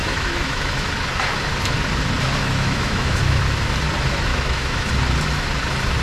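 A steady low engine rumble that swells louder in the middle, with a few light clicks.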